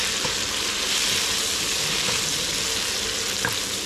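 Chilies frying in hot oil in a pan: a steady sizzle with a few small pops.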